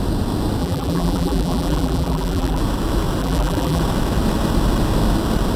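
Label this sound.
rumble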